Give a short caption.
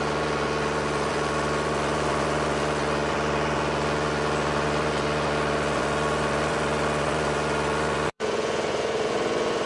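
Engine of an MJ-1C bomb lift truck idling steadily.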